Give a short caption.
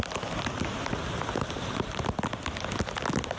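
Rain falling steadily, a constant hiss thick with sharp, close drop taps.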